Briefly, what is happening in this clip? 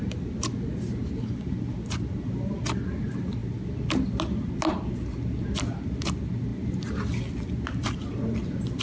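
Hands kneading and squishing white slime with gray pigment powder worked in: irregular sharp clicks and pops from the slime.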